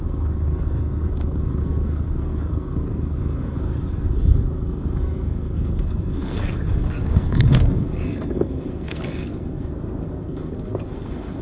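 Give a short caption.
Wind buffeting the microphone of a camera on a kayak on open water: a steady low rumble.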